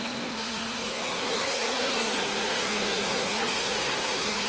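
An 1800-horsepower Pro Stock pulling tractor's diesel engine running flat out under load as it drags a weight-transfer sled down the track. It is a steady drone that climbs a little in pitch about one and a half seconds in, then holds.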